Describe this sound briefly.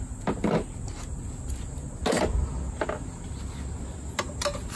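Scattered small clicks and knocks of a screwdriver, screws and a plastic filter cover being handled while the cover is unscrewed and lifted off a scooter's transmission case.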